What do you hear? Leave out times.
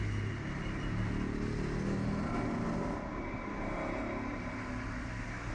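A motor vehicle engine runs close by over steady traffic noise.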